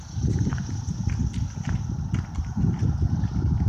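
Wind buffeting a phone's microphone as an uneven low rumble, with footsteps on gravel as the person holding it walks.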